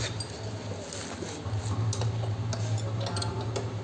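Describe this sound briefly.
Scattered sharp metallic clicks and clinks as a nut and bolt on a seed drill's rear tube clamp are fitted and tightened by hand.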